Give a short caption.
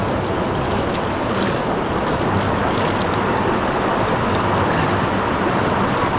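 Shallow river rushing over a bed of rounded stones, a steady rush of water close by.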